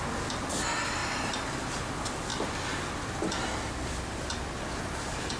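A clock ticking faintly and steadily in a quiet room, about one tick a second.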